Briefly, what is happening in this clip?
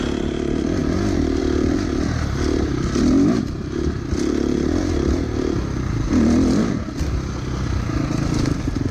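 Dirt bike engine running and revving up and down as it rides a snowy trail.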